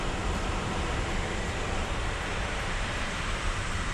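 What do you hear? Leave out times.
Steady rushing cabin noise on the flight deck of an Airbus A350 in cruise flight, even and unbroken, heaviest in the low end.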